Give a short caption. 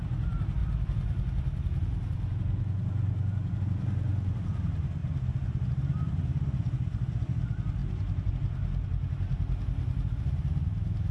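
Side-by-side UTV engine running, a steady low drone that wavers a little up and down in pitch.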